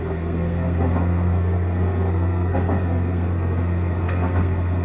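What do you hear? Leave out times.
JR Kyushu YC1 hybrid diesel railcar running along the track.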